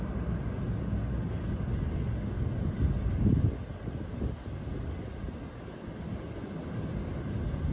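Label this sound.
train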